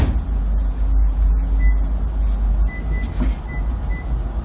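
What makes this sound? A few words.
cat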